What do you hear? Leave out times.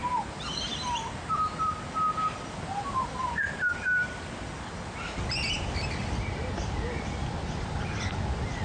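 Grey butcherbird singing.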